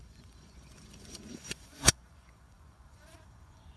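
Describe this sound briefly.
A single sharp snap of a Hoyt Pro Defiant compound bow being shot at an impala, just after two faint ticks, over a faint insect buzz.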